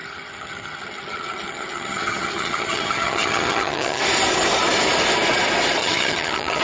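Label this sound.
diesel locomotive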